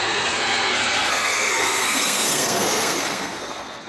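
Twin-engine jet airliner on landing approach passing low overhead. The engine noise swells to a peak about two seconds in, its whine falling in pitch as it passes, then eases away.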